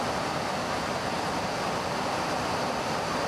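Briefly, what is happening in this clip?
Steady rushing noise of airflow and engines inside a Boeing 737 flight deck in flight, with a faint high whine.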